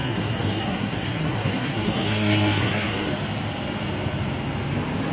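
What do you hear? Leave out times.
Roadside traffic: a bus's engine fading as it drives off.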